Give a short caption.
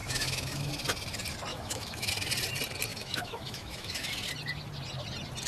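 Hand gasket scraper with a carbide blade scraping old head-gasket residue off the deck of a Toyota 1KZ-TE diesel cylinder block: a few spells of short rasping scratching strokes with light sharp ticks.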